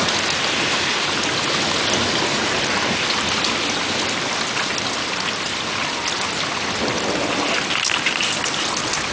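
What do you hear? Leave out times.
Thunderstorm: steady rain falling and splashing on surfaces, with rumbles of thunder.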